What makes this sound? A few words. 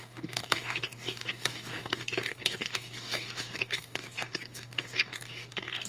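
chewing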